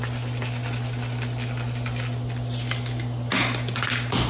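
A plastic spice shaker's flip-top lid snapping shut with a sharp click, then a few light knocks as the shaker is set down on a granite countertop. A steady low hum runs underneath.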